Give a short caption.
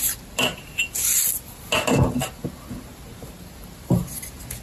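Magazine pages rustling and being shifted about on a wooden drafting table, with scattered light taps and clicks as a steel ruler is set down.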